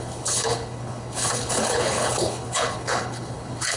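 A battery charger's spring clamp being handled and clipped onto engine metal to find a good ground: a series of short metallic clicks and rattles, over a steady low hum.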